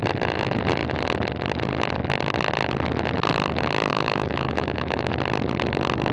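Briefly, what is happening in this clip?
Light aircraft's piston engine and propeller running on the ground.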